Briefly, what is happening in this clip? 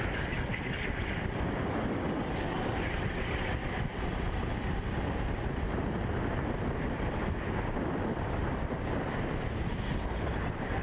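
Racing kart engine running hard, heard from the kart's onboard camera, loud and continuous with its note swelling several times through the lap.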